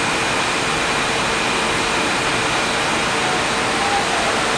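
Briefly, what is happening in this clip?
Steady running noise of a Kyoto Municipal Subway train standing at the platform, with a faint steady hum and a thin high whine.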